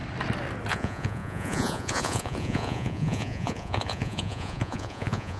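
Inline skate wheels rolling and scraping on an outdoor sport-court surface, with sharp clacks of a hockey stick on the ball or puck, the loudest right at the start.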